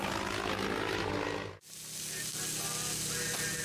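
Dramatic film score cuts off about one and a half seconds in, followed by the steady drone of a biplane's propeller engine approaching and growing slowly louder.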